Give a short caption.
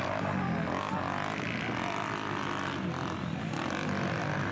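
Motocross dirt bike engines revving, rising and falling in pitch as the bikes ride the muddy grass track.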